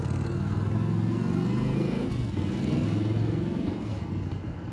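A road vehicle's engine accelerating in traffic below. Its pitch climbs, drops at a gear change a little over two seconds in, then climbs again.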